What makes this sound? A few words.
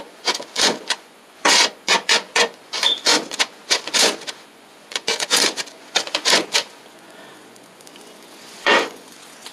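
stick scraping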